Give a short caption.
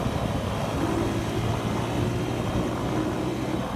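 Suzuki Raider 150 carbureted motorcycle engine running under way.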